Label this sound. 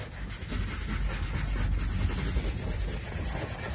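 pencil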